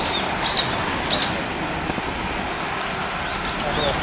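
A small bird chirping: three short, high calls in the first second and a half and one more near the end, over a steady outdoor hiss.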